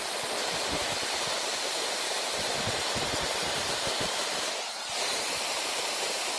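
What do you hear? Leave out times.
Gas torch flame hissing steadily as it heats the aluminum bike frame's seat tube to burn off the paint around a crack, with brief dips in level a few times.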